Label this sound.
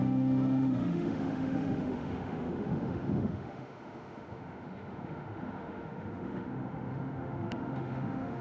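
siren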